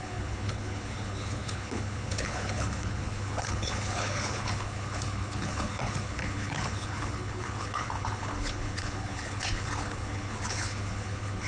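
Cardboard packaging of a phone box being handled: light rustling with a few sharp taps and knocks as the inner tray is lifted and set down, the loudest two around six to seven seconds in. A steady low hum underlies it.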